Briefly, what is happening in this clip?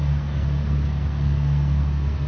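Boat engine running steadily underway, a constant low drone.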